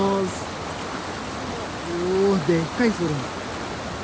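Steady rush of river water with a hooked trout splashing at the surface close to the bank as it is brought in on the line.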